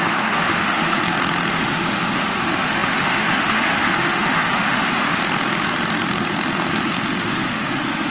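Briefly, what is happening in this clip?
Turbine-powered scale model Bell AH-1 Cobra helicopter running: a steady turbine whine over the rotor noise while it flies low and settles to land.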